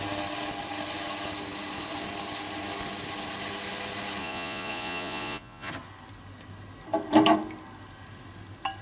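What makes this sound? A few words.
ultrasonic cleaner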